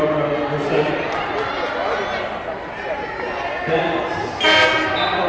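Basketball game sound in an arena: a basketball bouncing on the hardwood court under voices from players and crowd, with a short high-pitched sound about five seconds in.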